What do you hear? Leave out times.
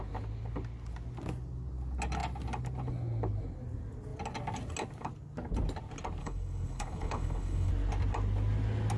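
Irregular metallic clicks and clinks of a spanner working the nut on top of a front shock absorber's strut mount, over a low rumble.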